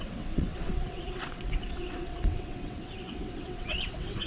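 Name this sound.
footsteps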